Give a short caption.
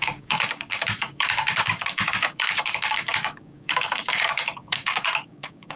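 Typing on a computer keyboard: rapid runs of key clicks broken by short pauses.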